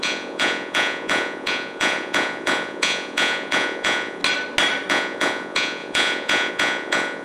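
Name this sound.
hammer and anvil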